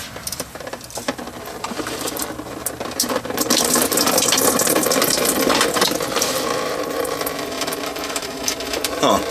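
A ratchet wrench clicks as it loosens a radiator drain plug, then engine coolant starts to run out of the drain in a steady stream from about four seconds in. A brief loud sound, falling in pitch, comes near the end.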